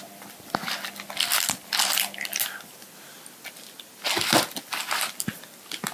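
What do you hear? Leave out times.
Sweet wrappers crinkling and rustling in short bursts, with a few sharp clicks in between, as wrapped sweets are unwrapped and picked through.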